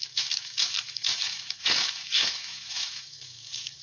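A bamboo shoot's tough outer sheath being cut with a bolo knife and peeled back by hand: a quick, uneven run of crisp scraping and crackling strokes, the loudest about two seconds in.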